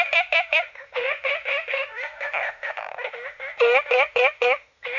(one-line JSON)
{"title": "綠屋民宿, 桃米里 Taiwan - Frogs chirping", "date": "2015-06-11 22:06:00", "description": "Frogs chirping, Ecological pool\nZoom H2n MS+XY", "latitude": "23.94", "longitude": "120.92", "altitude": "495", "timezone": "Asia/Taipei"}